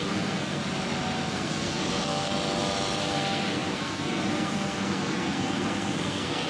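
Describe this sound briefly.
A steady engine drone runs throughout.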